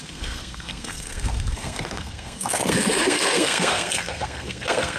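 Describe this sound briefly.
Water splashing beside an aluminum jon boat as a hooked fish thrashes at the surface, in bursts.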